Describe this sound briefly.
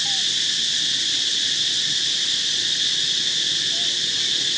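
Steady, high-pitched drone of insects, with a few faint short chirps now and then.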